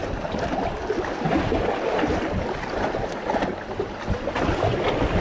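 Sea waves washing and splashing against rocks, with wind buffeting the microphone.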